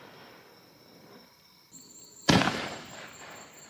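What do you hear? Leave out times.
Three 4-inch canister firework shells fired from a mortar tube, one after another.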